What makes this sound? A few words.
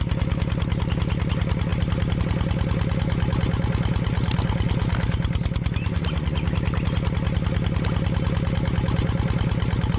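tractor engine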